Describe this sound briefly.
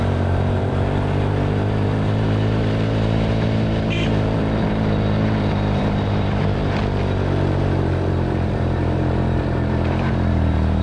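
A vehicle engine running while under way, its pitch rising and falling as the throttle changes, with road noise and a couple of faint clicks.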